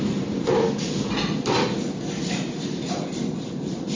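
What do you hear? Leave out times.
Kitchen clatter of dishes, pots and utensils being handled: a string of separate knocks and clinks.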